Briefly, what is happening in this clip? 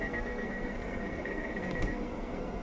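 Door warning beeper on a PESA Dart passenger car: a rapid, high-pitched beeping that signals the doors are about to close.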